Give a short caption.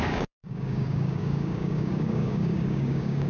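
Street traffic: motor vehicle engines running with a steady low hum over road noise.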